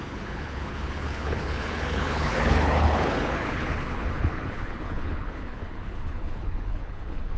Perugia, Italy - fast traffic in the citycenter